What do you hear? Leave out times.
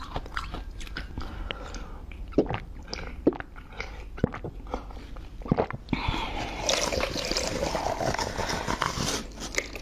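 Close-miked mouth sounds of eating firm jelly: wet sucking, slurping and biting with many sharp clicks and squelches.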